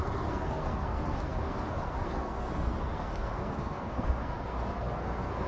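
Steady low outdoor rumble of distant road traffic, with no single sound standing out.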